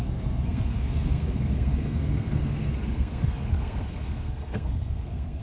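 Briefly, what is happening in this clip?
Car engine and road noise heard from inside the cabin while driving.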